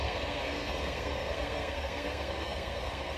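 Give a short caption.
Freight train of cement hopper wagons rolling away over the rails: a steady low rolling noise of wheels on track that slowly fades as the tail of the train recedes.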